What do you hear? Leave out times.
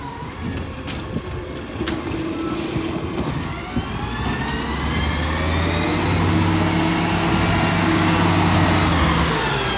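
McNeilus ZR automated side-loader garbage truck on a Crane Carrier LET2 chassis driving past.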